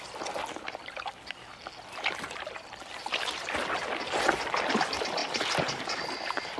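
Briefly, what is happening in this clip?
Wet splashing and slopping of mud and water as a crocodile swings its head from side to side in a shallow muddy pool.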